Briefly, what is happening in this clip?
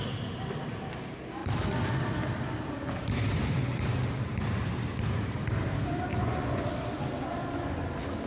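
Running footsteps and repeated ball impacts on a hard sports-hall floor as a boy works through an agility course, bouncing and throwing a basketball and dribbling and kicking a football. The impacts are sharp and irregular and ring in the bare hall, over a steady background rumble.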